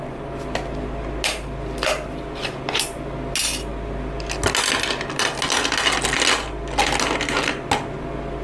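Ring-pull lid of a clear seafood can being opened with a few sharp separate clicks. This is followed by two runs of dense clattering as small cone-shaped sea snails in their hard shells are tipped out of the can onto a plastic tray.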